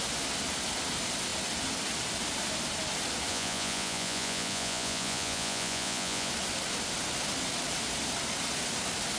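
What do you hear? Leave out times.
Loud, steady rush of falling water from a water-park waterfall, unbroken throughout.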